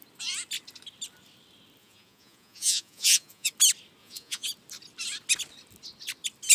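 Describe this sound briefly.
A flock of finches, bramblings among them, calling and chirping while feeding on the ground.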